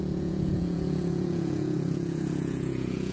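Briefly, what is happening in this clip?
Motorcycles passing by on a paved road, their small engines running.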